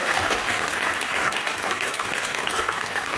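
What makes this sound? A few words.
applause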